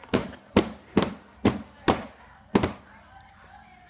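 A baby slapping the plastic tray of a high chair with a hand, six sharp smacks about half a second apart that stop about three seconds in.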